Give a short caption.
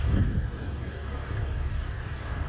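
Wind buffeting the microphone during a motorbike ride, a steady low rumble over the bike's running noise.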